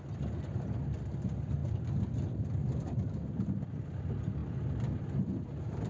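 Safari jeep driving over a rough, stony dirt track: a steady low rumble of engine and tyres, with a few light knocks.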